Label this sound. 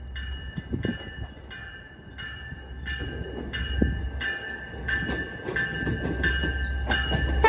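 train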